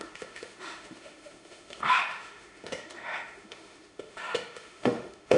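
Frozen Slurpee slush being sucked hard through drinking straws. There are two short, loud slurping bursts about two and three and a half seconds in, then a rapid rattling slurp near the end.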